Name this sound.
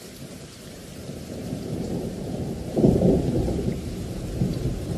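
rumble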